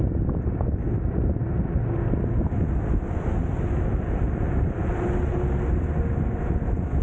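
Wind buffeting the microphone while riding an electric bike, a steady low rumble, with a faint steady whine from about one and a half seconds in.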